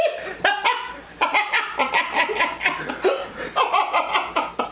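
Several people laughing hard together in a prolonged fit of laughter, quick repeated bursts of voice rising and falling.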